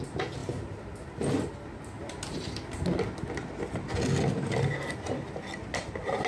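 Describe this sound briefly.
Knocks, clicks and clatter of a small device box and its lid being handled and opened on a workbench.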